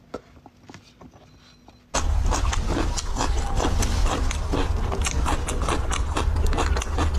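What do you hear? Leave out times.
Close-miked eating of spicy beef bone marrow. First a few quiet wet mouth sounds.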